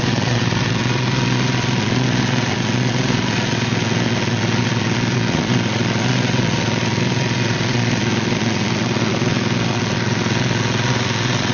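Snowmobile engine running steadily at speed, a fast even engine beat over a broad hiss.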